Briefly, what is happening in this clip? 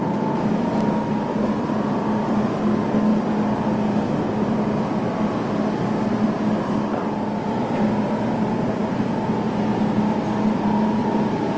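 Steady hum of a standing Eurostar high-speed train's onboard equipment, holding a constant low tone and a higher whine, over the general noise of a busy station platform.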